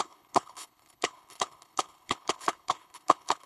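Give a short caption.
Compressed-air paintball gun firing herbicide gel-cap rounds.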